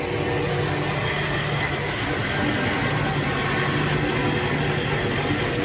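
Woodmaster two-axis CNC wood lathe running: a steady machine drone with a constant hum and an even hiss over it.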